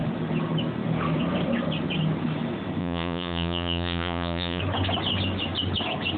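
Chickens making short, high chirps, sparse at first and then coming thick and fast through the second half, with a few sharp knocks.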